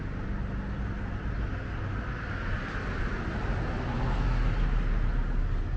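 Street traffic: a passing car's tyre and engine noise swells through the middle and fades, over a steady low rumble.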